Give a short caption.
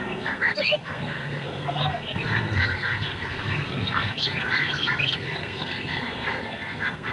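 Background animal calls.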